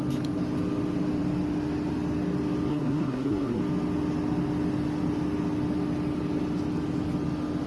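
A steady machine hum with a constant low tone that does not change.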